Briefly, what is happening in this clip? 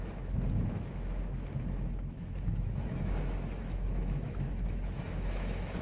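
Heavy rain drumming on a semi-truck's cab and windshield, heard from inside the cab over a steady low drone.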